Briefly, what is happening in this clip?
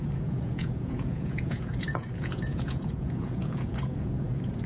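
Close-up chewing and biting of spicy braised chicken feet: many short, wet clicks and crunches of the mouth working on skin and bone. A steady low hum runs underneath.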